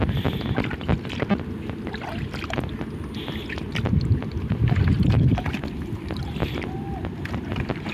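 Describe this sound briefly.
Shallow seawater sloshing and splashing around someone wading through it, with frequent small clicks and knocks.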